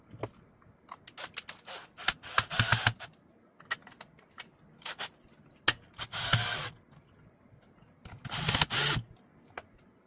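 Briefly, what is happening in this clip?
Plastic clicks and knocks of a car speaker and its plastic mounting adapter ring being handled.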